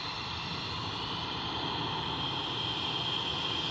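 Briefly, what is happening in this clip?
Twin jet engines of a Navy F/A-18F Super Hornet running as the jet taxis closer on the runway.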